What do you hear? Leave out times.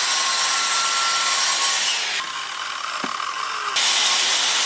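Parkside PZKS 2000 B2 sliding compound mitre saw, with a 24-tooth blade, cutting a melamine-faced chipboard panel in loud, steady runs.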